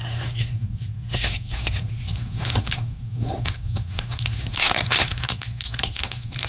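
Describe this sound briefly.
Foil Yu-Gi-Oh booster pack wrapper crinkling and being torn open.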